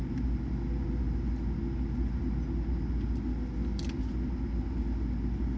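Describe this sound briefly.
Steady low rumble inside the cabin of a Boeing 787-9 taxiing on the ground, with a few faint clicks now and then.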